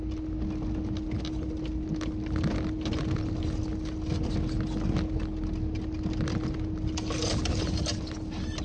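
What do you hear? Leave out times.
Inside a Tofaş Kartal car creeping over a rough, overgrown dirt track: the engine runs low with a steady hum.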